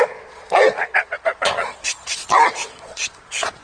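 Boxer dog barking at a wheelbarrow: three loud barks, with shorter, quieter barks in between.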